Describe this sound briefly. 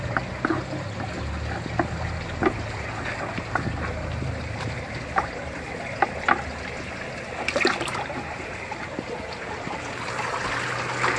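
Water pouring into an aquaponics fish tank, splashing steadily on the surface.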